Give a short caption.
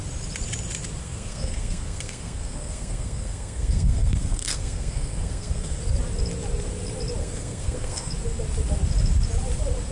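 Insects trilling steadily at a high pitch, with scattered sharp clicks and crackles.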